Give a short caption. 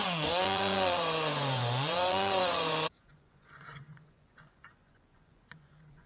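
Stihl two-stroke chainsaw cutting a fallen tree trunk.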